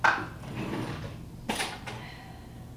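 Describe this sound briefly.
Short sharp knocks and clatters of kitchen things being handled as a spoon is fetched.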